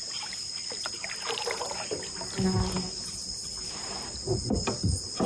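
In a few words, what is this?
kayak paddle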